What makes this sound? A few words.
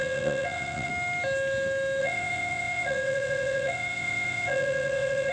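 level crossing alarm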